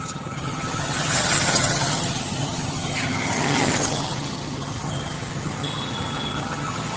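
A motor vehicle running steadily: a low engine hum under a wide rushing noise.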